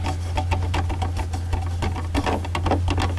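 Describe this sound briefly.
Hands handling the plastic casing and trays of a Canon all-in-one printer, with many small irregular taps and clicks and a few louder knocks. A steady low hum runs underneath.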